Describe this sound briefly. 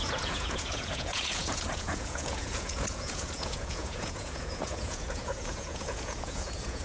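A group of dogs on a dry woodland path: paws and footsteps crackling over dry leaves and twigs in scattered small clicks, with a dog panting.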